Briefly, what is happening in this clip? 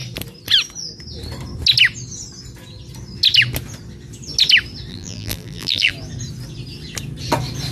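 Bar-winged prinia (ciblek) calling: a rapid run of about ten sharp, high chip notes.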